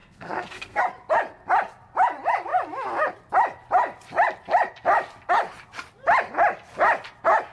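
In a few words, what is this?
dog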